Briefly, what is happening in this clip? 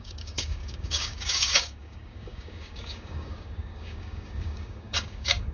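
Engine oil dipstick sliding back into its tube.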